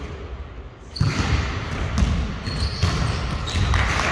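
Basketballs bouncing on a court, a run of irregular low thuds that grows louder about a second in.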